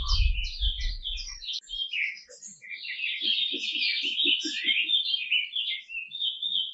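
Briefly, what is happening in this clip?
Canary singing.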